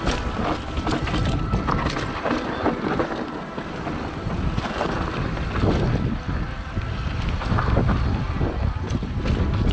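Wind buffeting the camera microphone while a mountain bike descends a rocky trail, with a steady run of clatters and knocks from the tyres and bike over stones.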